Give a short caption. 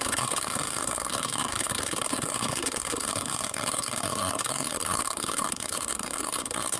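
Hand-spun caster wheel, used as a team-picker wheel, whirring and rattling on its bearing, growing gradually quieter as it slows toward a stop.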